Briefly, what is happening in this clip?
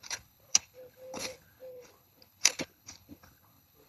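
A steel shovel digging and turning over garden soil: short scraping strokes as the blade goes in, with a few sharp clinks.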